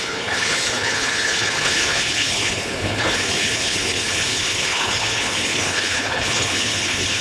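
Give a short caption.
Machinery of a CNC punching line for lorry chassis beams running in a factory hall: a loud, constant hiss.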